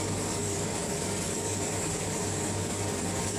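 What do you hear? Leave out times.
Automated pick-and-place machine with Ezi-Servo driven axes and a belt conveyor running continuously: a steady mechanical hum and whine with a constant high hiss.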